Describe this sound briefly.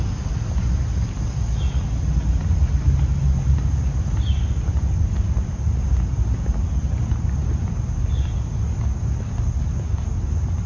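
A steady outdoor insect chorus, crickets chirring high and continuous, over a low rumble.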